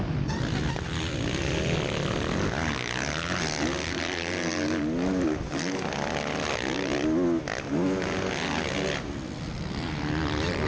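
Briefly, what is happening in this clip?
Motocross bike engine revving up and falling back again and again as it is ridden hard around a dirt track, heard close from a helmet camera.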